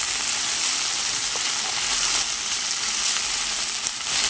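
Sausage slices, onion and turkey sizzling steadily in a hot frying pan as they are stirred with a spatula.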